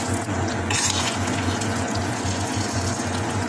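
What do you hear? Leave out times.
Thick caramelized sugar syrup bubbling and sizzling in an aluminium pan while a metal spoon stirs glutinous rice balls through it. The spoon scrapes against the pan a few times, over a steady low hum.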